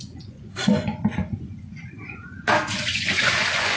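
A sharp knock about a second in, then water pouring, a steady splashing rush that starts suddenly a little before three seconds in.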